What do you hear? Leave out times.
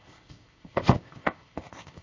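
Knife cutting tomatoes into wedges on a thick round wooden chopping board.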